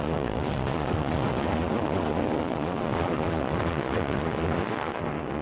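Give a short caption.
Storm wind blowing hard across the microphone, a loud rumbling rush over the sound of surf and rain.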